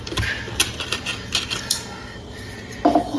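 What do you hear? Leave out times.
Scattered small clicks and taps of hard parts being handled as the spring and VPI vacuum wand are fitted into the wand base, over a low steady hum.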